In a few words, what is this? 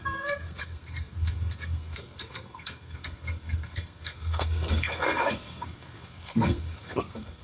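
stem bolts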